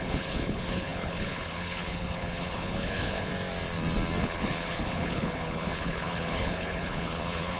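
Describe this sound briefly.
Small engine of a walk-behind power weeder running steadily while it tills between crop rows.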